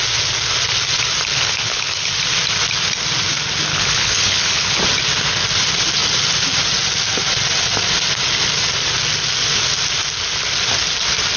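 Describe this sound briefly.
Shelled mussels with chili and lemongrass sizzling in a hot wok, stirred and scraped with a wooden spatula, with small ticks and pops over a steady frying hiss.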